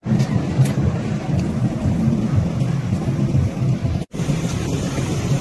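Steady rumbling outdoor noise with hiss, as picked up by a phone's microphone, with no clear voices. It drops out briefly just after the start and again about three and a half seconds in, where the clips are cut together.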